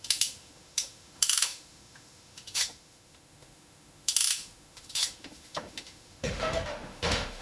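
Sharp metallic clicks and snaps of a hand wire crimper closing on wire connectors, about half a dozen separate clicks spread over the first five seconds. Near the end, a louder and longer rough clatter.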